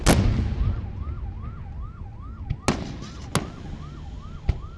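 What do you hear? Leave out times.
Fireworks show: rapid volleys of aerial shells bursting with crackle, dense for most of the time.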